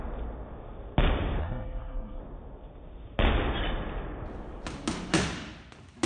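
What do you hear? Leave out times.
Boxing-glove punches landing on a water-filled heavy bag: quick combinations of sharp slaps.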